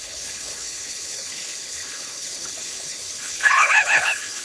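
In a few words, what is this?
human gagging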